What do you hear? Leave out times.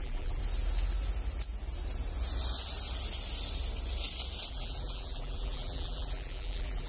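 Steady outdoor noise with no speech: a constant low rumble and a high hiss, with a few faint knocks.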